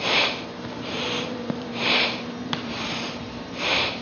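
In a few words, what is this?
breathing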